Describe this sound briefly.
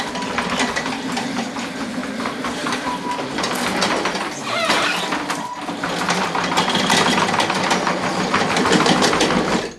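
Electric track-drive motors of a remote-control tracked lawn mower whining and grinding as it drives and turns under a rider's weight, with its mowing engine not running.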